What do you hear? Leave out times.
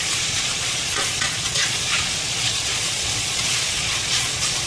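Shrimp and ground beef sizzling in a stainless steel pan while a slotted metal spatula stirs them.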